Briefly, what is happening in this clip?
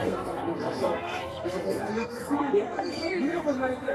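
Many voices chattering over one another, with a few higher-pitched calls rising above the talk.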